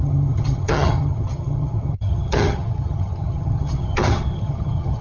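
Kicks landing on a hanging heavy punching bag: three sharp thuds about a second and a half apart, over a steady low rumble.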